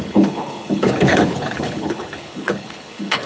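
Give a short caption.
Knocks and bumps as a jug of maple sap is handled.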